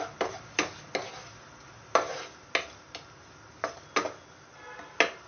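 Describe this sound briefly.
Wooden slotted spatula stirring garlic, ginger and chillies in oil around a nonstick wok.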